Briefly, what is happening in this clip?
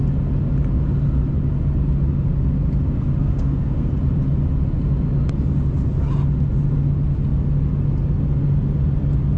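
Airbus A330-300 airliner heard from inside the cabin on final approach: steady jet engine and airflow noise with a continuous low drone.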